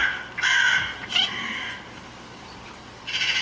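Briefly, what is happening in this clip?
Animal calls from a cat video playing through a smartphone's small speaker. A few short high calls that swoop in pitch come first.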